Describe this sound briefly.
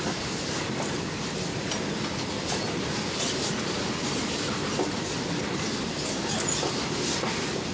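A long goods train of covered box wagons rolling past at close range: a steady loud rumble with wheels clattering over the rail joints.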